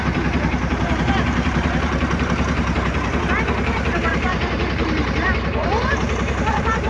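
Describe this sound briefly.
A Tata bus's diesel engine idling steadily with an even low pulse.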